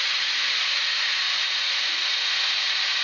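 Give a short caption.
Homemade CNC router milling a wooden board: the 775 DC spindle motor runs steadily while its bit cuts a groove into the wood, giving a continuous high-pitched cutting noise.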